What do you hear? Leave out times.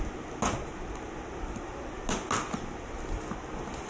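A cardboard box being opened with a metal hand tool: half a dozen sharp clicks and snaps.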